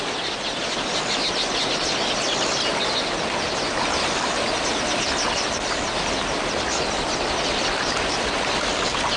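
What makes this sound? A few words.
bird flock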